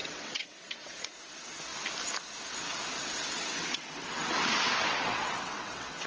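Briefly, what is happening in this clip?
Footsteps on a paved roadside sidewalk, with cars passing on the road alongside.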